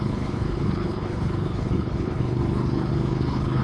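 Ducati Multistrada 1200's 90-degree V-twin engine running steadily at an even road pace, heard from the rider's seat while riding.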